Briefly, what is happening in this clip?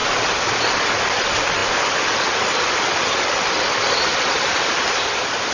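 Steady, even hiss of outdoor background noise.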